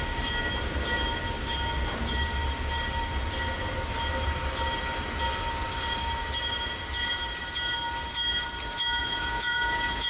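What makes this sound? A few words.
diesel locomotive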